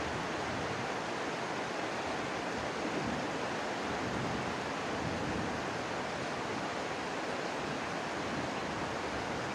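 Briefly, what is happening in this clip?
Steady, even rushing noise.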